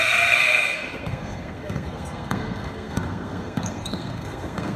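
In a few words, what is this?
buzzer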